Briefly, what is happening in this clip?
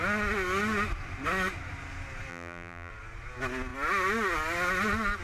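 Kawasaki KX125 two-stroke motocross engine revving hard and easing off again and again.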